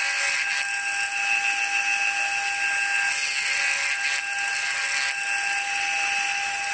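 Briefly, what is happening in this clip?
Vertical milling machine running an end mill through a small metal motion-plate bracket. The footage is sped up eightfold, so the machine is heard as a high, steady whine with a cutting hiss over it.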